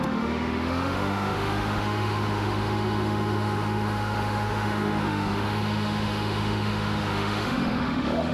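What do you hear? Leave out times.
Drift kart's 225cc engine running hard around the track, held at steady revs for stretches and revving up and down between corners.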